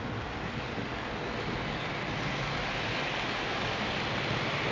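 H0 scale model trains running on the layout's track: a steady rolling rumble and hiss of small metal wheels on the rails, growing slightly louder toward the end.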